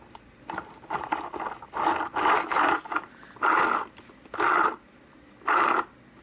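A 3D-printed robot wheel spun by hand, back-driving its plastic 4.3:1 planetary gearbox and brushless motor. It gives a rough whirring growl, then short whirring bursts about once a second, each dying away within half a second as friction in the gearbox stops it.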